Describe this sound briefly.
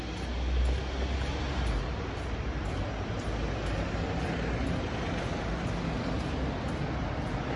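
City street traffic noise: a steady rumble of road traffic.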